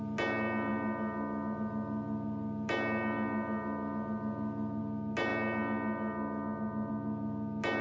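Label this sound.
bell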